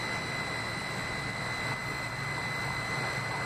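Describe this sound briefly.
Kinki Sharyo light rail vehicle standing at a stop with its doors open.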